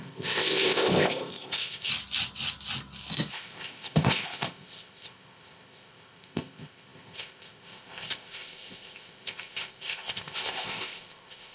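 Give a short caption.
Hands rolling and pressing a sushi roll in a cling-film-wrapped bamboo mat on a plastic cutting board: scattered rustles, clicks and light taps.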